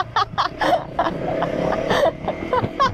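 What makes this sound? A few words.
laughter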